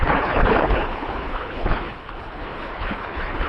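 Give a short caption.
Shallow sea water lapping and sloshing in uneven swells, with wind rumbling on the microphone.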